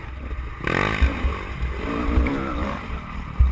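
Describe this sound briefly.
Off-road race ATV engine revving up and down hard as it climbs and descends a rough dirt trail, heard on board with heavy wind buffeting on the microphone.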